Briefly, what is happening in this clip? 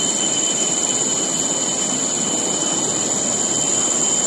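A chorus of insects buzzing without a break, several steady high-pitched tones held together.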